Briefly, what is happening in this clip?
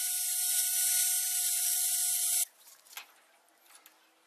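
Electric angle grinder cutting through PVC pipe.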